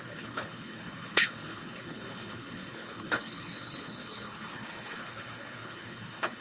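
A few sharp clicks and clinks of hard objects over a steady low room hum, with a brief high-pitched ringing clink about four and a half seconds in, the loudest moment.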